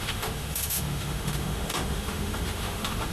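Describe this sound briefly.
Handling noise from the underside of a FlashForge Dreamer 3D printer.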